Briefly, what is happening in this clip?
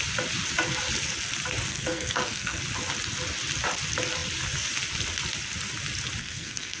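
Chopped onions and peanuts sizzling in oil in a non-stick frying pan, with a steady hiss. A wooden spatula stirs them, with scattered scrapes and taps against the pan.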